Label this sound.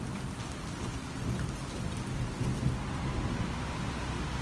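thunderstorm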